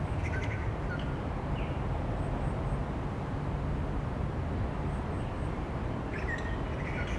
臺北機廠, Taiwan - Birdsong
Factory in this area in the future will be demolished, Disused railway factory
Zoom H2n MS + XY
26 September 2014, ~15:00